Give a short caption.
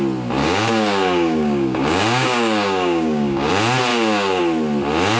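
Underbone race motorcycle engine revved on its paddock stand.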